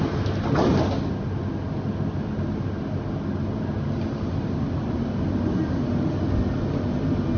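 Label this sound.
metro train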